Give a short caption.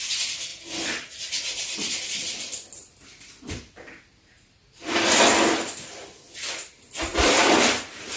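Irregular bursts of rustling and rubbing as kittens play with a feather wand toy on a cloth bedsheet.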